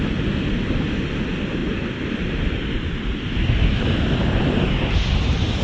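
Ocean surf breaking and washing up the beach, with wind rumbling on the phone's microphone; the surf gets louder about three and a half seconds in.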